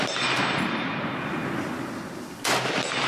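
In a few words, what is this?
rifle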